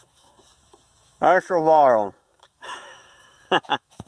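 A man's wordless voice, one drawn-out gliding sound about one and a half seconds in, followed by a sniff and a couple of sharp clicks near the end.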